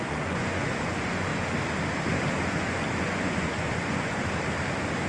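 Muddy floodwater rushing past in a steady torrent, carrying debris.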